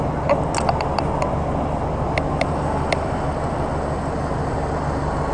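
Fuel being pumped through a gas pump nozzle into a motorcycle tank: a steady low hum and rush, with a few light clicks from the nozzle around a second in and again around three seconds in.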